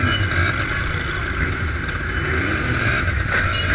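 Motorcycle engines running at low parade speed, a steady low rumble, with faint voices from the crowd.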